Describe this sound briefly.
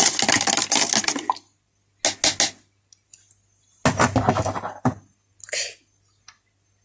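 Bursts of rapid clattering and scraping from a spoon stirring a drink in a plastic cup, with single sharp clicks and knocks between them.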